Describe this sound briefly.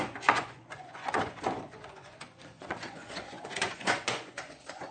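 Thin plastic LED reflector sheet crinkling and clicking as it is handled and pressed down onto the TV's metal back panel: an irregular string of sharp clicks and rustles.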